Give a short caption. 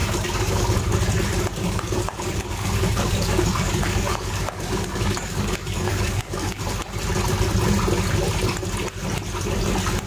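A steady rushing noise like running water. Over it, many small clicks and scrapes come from a plastic spoon working stiff bait dough in a stainless steel bowl.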